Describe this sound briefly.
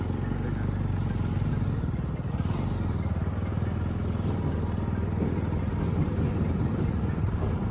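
Engine and road noise of a motor vehicle driving along a road, heard from on board and running steadily.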